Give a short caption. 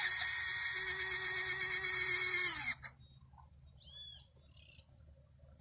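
Electric wing-folding mechanism of an RC F4U Corsair model, its small gear motors whining steadily as the wings swing out from folded to extended.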